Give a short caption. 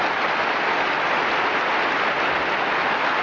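Audience applauding: dense, even clapping that breaks out at once and holds steady.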